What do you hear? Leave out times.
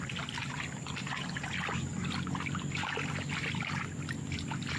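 Feet and hands sloshing and squelching through shallow, muddy water: irregular splashes and wet crackles that come in clusters, in pursuit of fish caught by hand.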